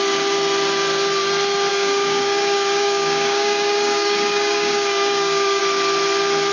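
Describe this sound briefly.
Two Makita 18V cordless hammer drill-drivers (BHP458 and BHP459) running together, drilling into a concrete block. Their motors give a steady whine at two pitches over a grinding noise.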